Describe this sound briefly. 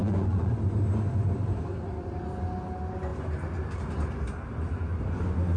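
Perley Thomas 900-series streetcar running on its rails, heard from on board.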